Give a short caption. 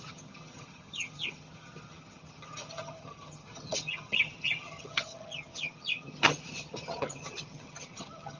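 Chickens clucking in a farmyard, with short calls scattered throughout. A few sharp knocks cut through.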